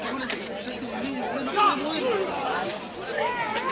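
Several voices talking and calling out at once, with no clear words, a louder call just under two seconds in.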